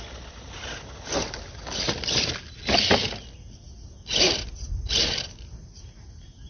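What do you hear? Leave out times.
Modded Gen7 Pro radio-controlled mud truck working over dirt and rocks.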